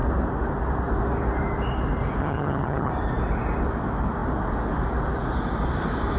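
Steady low outdoor background rumble with faint, scattered bird chirps; near the end a high hiss begins to build as a distant train approaches.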